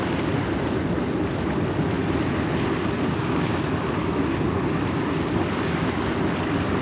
Soundscapes > Nature
Ambiance Hot Spring Furnas Caldeiras Loop Stereo 01
Hot Spring - Close/Medium Recording - Loop Recorded at Furnas (Caldeiras), São Miguel. Gear: Sony PCM D100.
bubblingwater, bubbling, hissing, caldeiras, environmental, azores, fieldrecording, vapor, thermal, furnas, saomiguel, nature, hotsteam, portugal, relaxation, boiling, hotspring, loop, water, natural, geothermal, stereo, soundscape, ambience, steam, outdoor